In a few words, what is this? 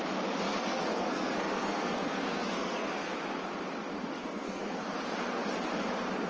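ocean waves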